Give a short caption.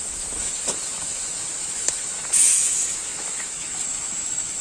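Pot of vegetable soup simmering over an open wood fire: a steady high hiss with a few sharp crackles.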